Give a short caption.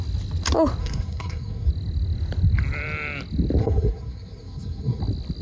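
Farm livestock bleating.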